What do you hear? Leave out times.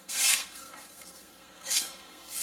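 Folding knife blade slicing through a sheet of paper in an edge-sharpness test.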